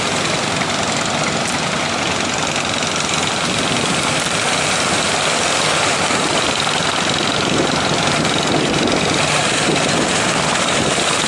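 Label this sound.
boat engine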